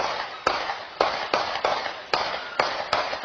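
A rapid, uneven barrage of about ten gunshots, sharp cracks each trailing off in an echo, heard through a home security camera's microphone.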